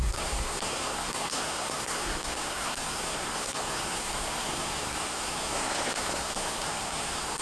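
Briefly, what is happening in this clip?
Steady outdoor hiss like light rain or running water, with scattered small clicks and ticks.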